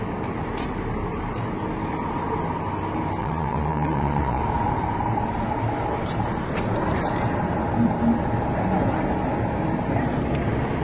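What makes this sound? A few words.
car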